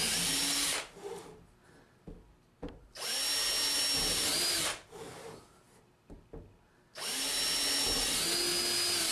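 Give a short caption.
DeWalt 18V cordless drill boring pilot holes through a Teflon runner strip into wood.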